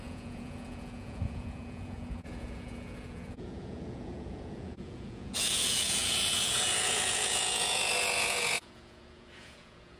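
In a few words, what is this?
power tool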